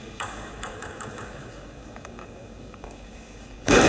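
Table tennis ball bounced lightly a few times, faint sharp ticks, then a pause before one loud sharp hit near the end as the serve is played, ringing in the hall.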